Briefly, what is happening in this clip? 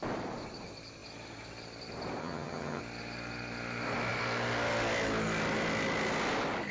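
A motor vehicle's engine running close by. It cuts in suddenly, grows louder with its pitch slowly shifting.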